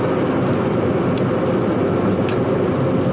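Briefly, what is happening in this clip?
Steady interior driving noise of a Chevrolet Spark cruising at highway speed, unchanging throughout.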